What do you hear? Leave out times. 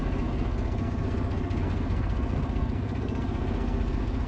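Engine of a motorized bangka running steadily under way.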